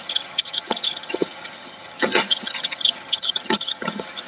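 A 13 mm spanner clinking against the stainless steel nuts and metal housing of a solar screw pump as the housing bolts are tightened: quick, irregular metallic clicks, with one louder clink a little over two seconds in.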